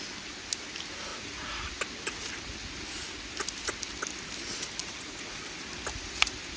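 Scattered small clicks and taps of river pebbles shifting under two puppies as they move about and sniff, with one sharper click about six and a half seconds in, over a steady low background rumble.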